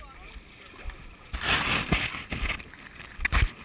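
Footsteps splashing and sloshing through a shallow muddy creek, coming as a run of irregular splashes in the second half. The sharpest, loudest splashes come near the end.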